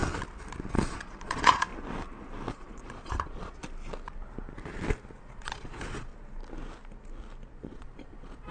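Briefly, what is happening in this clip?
Close-up bites into a slab of powdery, crumbly frozen ice, with soft crunches and crumbling as pieces break off and are chewed, over and over at an irregular pace.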